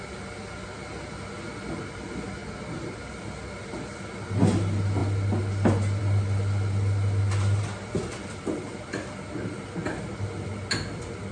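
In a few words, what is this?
kitchen appliance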